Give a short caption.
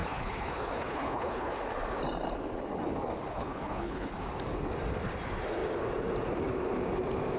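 Drift trikes rolling and sliding fast down an asphalt mountain road: a continuous rumble and hiss of wheels on tarmac mixed with rushing wind.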